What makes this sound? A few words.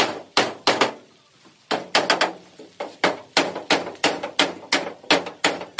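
hammer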